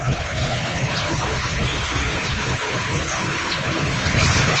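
Outdoor background noise: a steady low rumble with a few faint, short high chirps.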